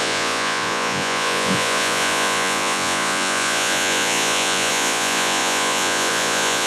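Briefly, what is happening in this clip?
Handheld hair dryer blowing steadily at the roots of short hair, a continuous rush of air.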